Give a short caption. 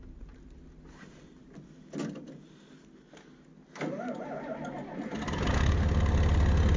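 A few quiet knocks and a thump.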